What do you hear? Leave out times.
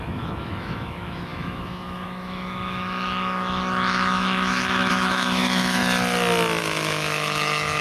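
Saito FG90R3 three-cylinder four-stroke radial petrol engine in a 1/5 scale Corsair model, running at flying power through repeated passes. The note swells as the plane nears and drops in pitch several times as it goes by.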